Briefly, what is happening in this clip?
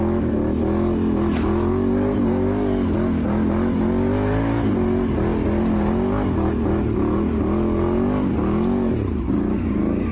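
ATV engine running under load off-road, its pitch rising and falling unevenly with the throttle.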